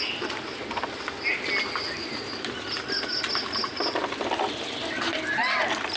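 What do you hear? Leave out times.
Domestic geese calling as they feed.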